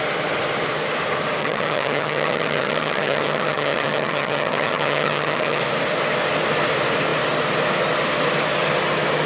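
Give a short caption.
Claas combine harvester running while cutting a standing cereal crop: its engine and the rattling header and threshing machinery make a steady mechanical din that grows gradually louder as the machine comes closer.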